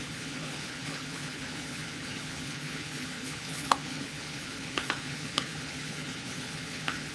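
Wooden rolling pin rolling out dough on a wooden board, with a few sharp knocks of wood on wood about three and a half, four and a half and six and a half seconds in, over a steady low hum.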